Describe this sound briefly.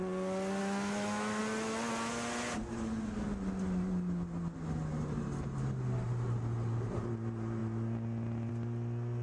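Turbocharged 13B rotary engine of a Mazda RX-7 FC3S heard from inside the cabin, pulling hard on track with revs rising and falling through the corners.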